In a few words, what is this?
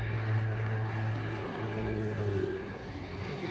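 diesel locomotive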